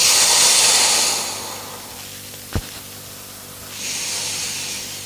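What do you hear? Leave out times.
Slow, deep breaths taken close to the microphone, heard as airy rushes of air.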